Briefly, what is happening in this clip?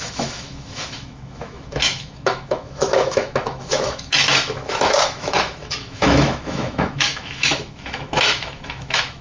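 Handling of a metal Upper Deck The Cup hockey card tin: irregular clicks, taps and knocks as the tin is opened and set down on a glass counter, with card packaging rustling between them.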